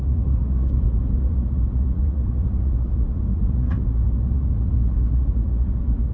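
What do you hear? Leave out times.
Steady low rumble of a car driving, road and engine noise, with a couple of faint clicks along the way.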